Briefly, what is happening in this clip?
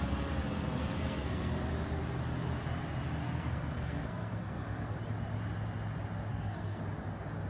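Multirotor drone in flight, its electric motors and propellers making a steady buzzing hum. It fades as the drone moves away and grows louder again as it comes back.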